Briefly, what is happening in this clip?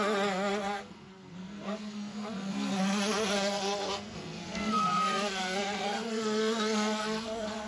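65cc two-stroke motocross bikes racing, their engines revving up and down as the riders work through the gears over the jumps and hills. The engine sounds from several bikes overlap. The sound drops away briefly a few times.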